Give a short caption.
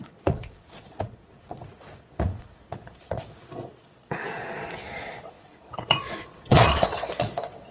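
A small terracotta flower pot being broken up. There are a few light knocks.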